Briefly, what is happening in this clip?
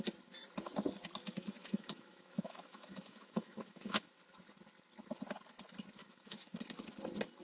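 Knife cutting a sheet of dried mango leather on a stainless steel plate: faint, irregular small clicks and scrapes.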